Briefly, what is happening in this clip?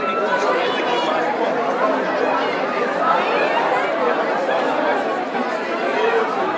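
Crowd chatter in a large hall.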